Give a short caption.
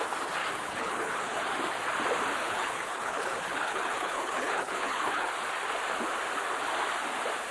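Rushing noise of river water and wind, rising and falling in uneven surges, with no clear engine note.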